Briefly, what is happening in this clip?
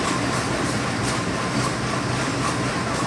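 Stainless-steel passenger train coaches rolling slowly past, with a steady rumble and irregular clicks of the wheels over rail joints.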